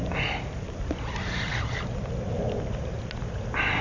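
Steady low wind rumble on the microphone over open water, with a few short, soft hissing sounds and one small tick.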